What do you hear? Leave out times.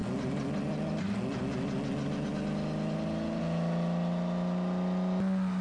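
Twin-turbo Toyota 2JZ inline-six in a land-speed streamliner running under load on a hub dyno.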